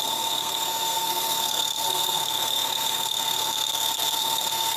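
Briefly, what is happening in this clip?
CNC milling machine cutting a four-start worm thread with a small milling cutter under flood coolant. The machine gives a steady high whine over the hiss of cutting and coolant spray, unchanging throughout.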